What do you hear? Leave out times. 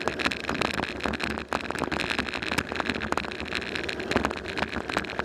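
Steady rattling and road noise from a bicycle rolling over pavement, picked up by a bike-mounted camera: a dense, continuous clatter of small knocks from the bike and the camera mount.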